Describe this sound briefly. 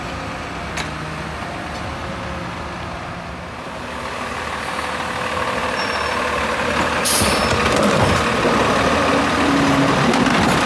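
CCC PenPack automated side loader garbage truck's diesel engine running while its hydraulic arm lifts and tips recycling carts.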